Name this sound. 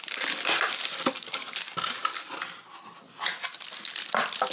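plastic bag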